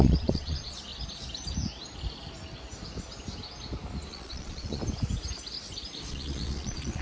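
Birds chirping over a low, uneven outdoor rumble, with the ring of the level crossing's last bell stroke fading away at the very start.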